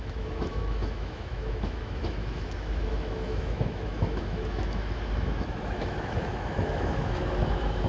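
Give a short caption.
TransPennine Express Class 185 diesel multiple unit running past at low speed, its diesel engines giving a steady rumble that grows louder as the train comes alongside.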